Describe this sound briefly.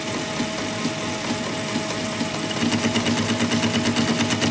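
Old South Bend metal lathe running, its carbide-insert tool turning the outside of a steel sprocket where the teeth have been cut back. The interrupted cut gives a fast rhythmic chatter.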